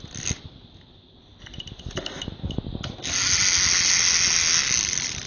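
Plastic wind-up toy dog: a few sharp clicks as it is wound, then its clockwork motor buzzes steadily for about two and a half seconds and runs down near the end.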